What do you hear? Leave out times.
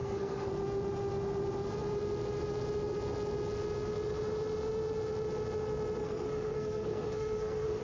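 Electric motors and propellers of a drone whining in flight, recorded by the onboard camera.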